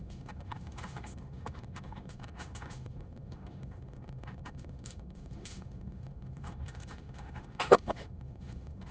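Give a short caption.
Scattered clicks and scrapes of Allen keys and small metal parts as RAM clamp mounts are unbolted and pulled off a motorcycle handlebar.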